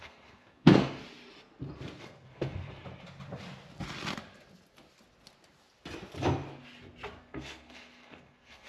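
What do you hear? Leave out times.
Irregular knocks, bumps and scraping of a heavy sheet of ¾-inch plywood being handled on a scaffold and slid into place against the upper wall framing.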